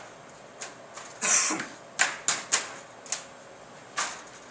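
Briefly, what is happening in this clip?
Thin plastic covers being handled and flexed: an irregular run of sharp crackling clicks and snaps.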